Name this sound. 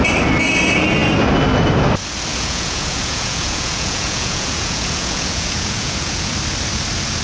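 ambient noise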